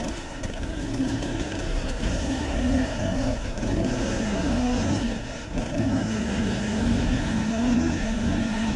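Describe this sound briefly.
Enduro dirt bike engine heard from the rider's helmet camera, working over rocky ground with the revs rising and falling again and again as the throttle is worked.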